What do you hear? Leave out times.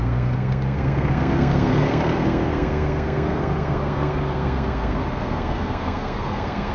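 City street traffic heard from a moving car: a steady rumble of engines and tyres.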